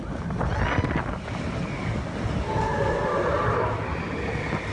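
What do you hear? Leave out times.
Roller coaster train rumbling fast along its steel track, with rushing wind buffeting the phone microphone.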